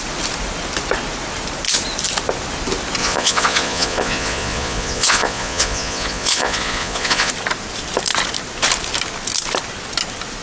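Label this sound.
knife chopping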